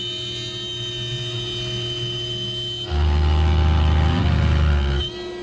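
DeWalt router spinning as the spindle of a Genmitsu 4040 Pro CNC, a steady high whine. About three seconds in, a deeper rumble and a rougher cutting noise join for about two seconds as the bit works through the wood, then the sound fades near the end.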